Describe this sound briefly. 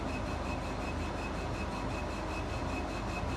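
Laser engraver running as its head rasters back and forth engraving text: a steady machine hum.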